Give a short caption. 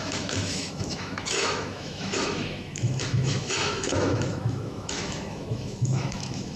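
Hands pressing, rubbing and smoothing a lump of clay on a board: irregular soft scrapes and dabs.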